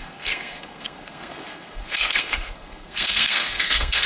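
Metal tape measure being handled against a steel pallet fork: faint scraping at first, then a short scratch about two seconds in and a dense run of scratchy clicks and rustles over the last second or so.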